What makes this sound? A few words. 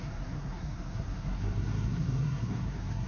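diesel engine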